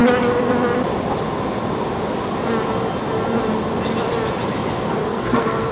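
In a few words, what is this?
flying insect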